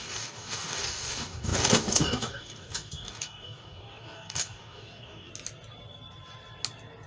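Clear plastic parts bag crinkling as it is lifted and handled, loudest at the start and again about one and a half seconds in. A few light clicks and taps follow as a coiled high-pressure hose with its plastic fittings is lifted out of the box.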